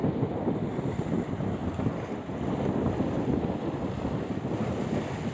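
Strong wind buffeting the microphone at sea, a loud steady low rushing noise over choppy water.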